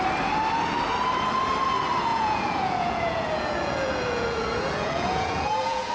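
Ambulance siren in a slow wail: one long rise and fall in pitch, then rising again near the end, over road traffic noise.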